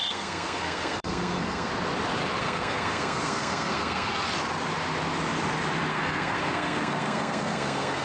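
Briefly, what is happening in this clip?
A sports car's engine revving as it pulls away.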